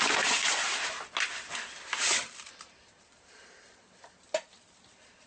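Paper flour bag crinkling and rustling as rye flour is shaken out of it, with sharp crackles, for about three seconds. Then it goes quiet, with one light sharp knock nearly two seconds later.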